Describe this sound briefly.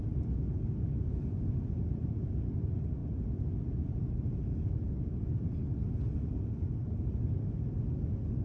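Airbus A330-900neo heard from inside the cabin on its takeoff run: the Rolls-Royce Trent 7000 engines at takeoff thrust over a deep rumble.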